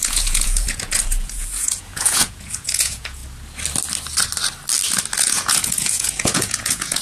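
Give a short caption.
Thin plastic comic-book bags crinkling and rustling in the hands as comics are slid into them and the adhesive flaps are sealed, in irregular bursts.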